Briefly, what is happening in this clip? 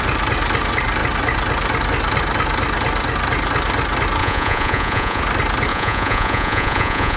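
Steady motor running with a fast, even mechanical chatter, holding the same speed and loudness throughout, as the homemade model tractor drives.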